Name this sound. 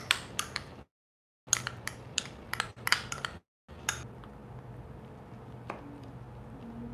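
spoon and bowl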